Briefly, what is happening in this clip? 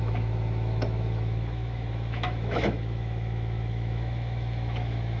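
Amphibious excavator's diesel engine running steadily under work, with a few sharp knocks from the working machine.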